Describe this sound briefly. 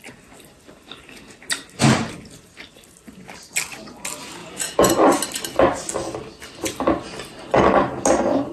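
Close-miked chewing and mouth sounds of someone eating a crisp fried boiled egg. The sounds come in scattered short spells with quiet gaps between them.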